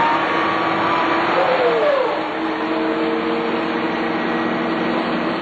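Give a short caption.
Dennis Lance bus with a Cummins 6CT six-cylinder diesel and ZF 4HP500 automatic gearbox pulling away under power, its gearbox whine rising in pitch.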